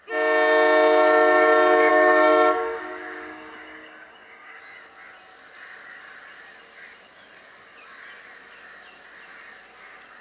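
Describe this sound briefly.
Crows cawing.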